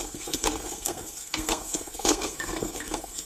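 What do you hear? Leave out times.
A metal spoon stirring and scraping thick spice masala around a metal pan, in quick irregular scrapes and clinks. The masala of chilli powder, garlic, ginger and green chillies is being sautéed in oil until cooked.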